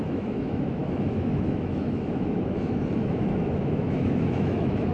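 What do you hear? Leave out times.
Inside an R160A (Alstom) New York subway car running between stations: a steady, even rumble of the wheels on the rails and the car's running gear, with no change in speed.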